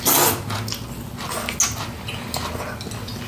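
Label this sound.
eating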